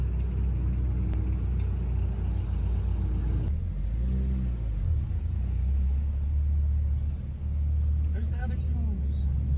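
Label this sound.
car engine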